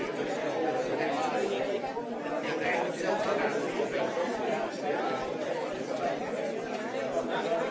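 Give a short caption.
Crowd chatter: many people talking at once in small groups, an indistinct, steady hubbub of overlapping voices in a hall.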